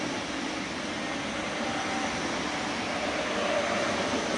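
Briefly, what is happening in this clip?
German ICE electric high-speed train running past.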